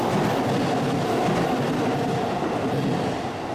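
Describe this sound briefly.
Electric commuter train running past on nearby tracks.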